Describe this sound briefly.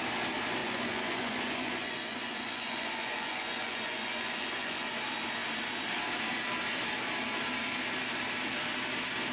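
Sawmill band saw running and sawing timber as boards are fed past the blade: a steady, loud mechanical whine and hiss over a low hum.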